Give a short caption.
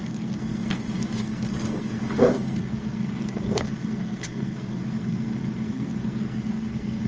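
A few light scratches and rustles in dry hay and wood-chip bedding as a Central Asian tortoise shifts its front leg.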